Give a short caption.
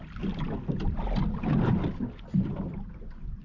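Ambient noise aboard a small boat at sea.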